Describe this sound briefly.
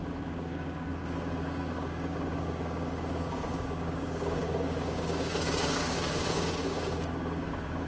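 Tractor engine running steadily, driving a PTO-powered Woodland Mills WG24 stump grinder.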